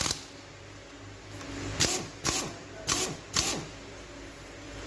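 One sharp knock, then four more in quick succession about two seconds in, from tools or engine parts being handled during work on the engine, over a steady low hum.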